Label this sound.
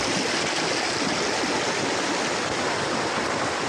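stream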